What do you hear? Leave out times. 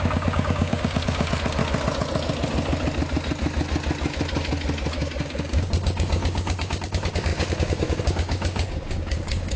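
Single-cylinder diesel engine of a two-wheel walking tractor running under way while it pulls a trailer, an even, fast chugging.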